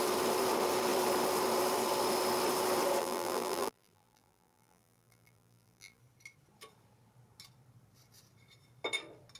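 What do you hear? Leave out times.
A run of workshop power-tool sounds on metal parts.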